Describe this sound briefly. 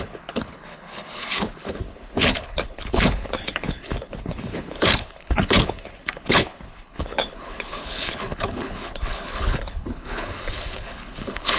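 Irregular wooden knocks and clunks from heavy milled pine lumber being handled and positioned, with stretches of scraping and rubbing between them.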